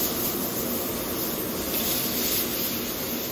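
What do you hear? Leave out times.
Meat and shrimp sizzling on a large round flat-top griddle over a steady rushing noise.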